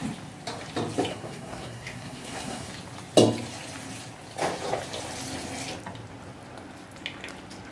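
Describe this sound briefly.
Soup bubbling at a boil in a pot, with a few sharp knocks.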